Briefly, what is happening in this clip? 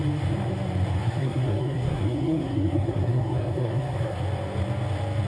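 Škoda 130 LR rally car's rear-mounted four-cylinder engine driven hard, its revs rising and falling through the gears.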